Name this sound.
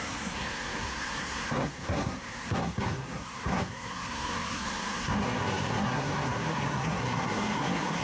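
jet turbine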